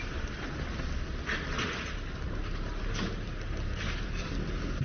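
Street traffic: a steady low rumble of passing vehicles, with a vehicle's reversing beeper sounding briefly right at the start.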